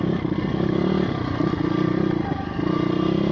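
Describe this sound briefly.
Pit bike engine running on a dirt trail, its pitch rising and falling as the throttle is opened and closed.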